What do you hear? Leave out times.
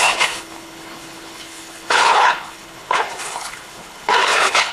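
A kitchen knife chopping a jalapeño on a bamboo cutting board.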